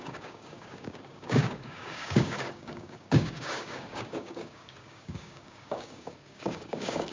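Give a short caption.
Cardboard and styrofoam packaging being handled by hand: rustling, scraping and irregular knocks of box parts against each other and the table.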